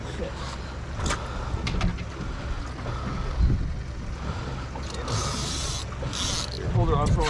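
Boat engine idling with a steady low rumble, a few knocks and two short rushes of noise partway through, and a brief voice near the end.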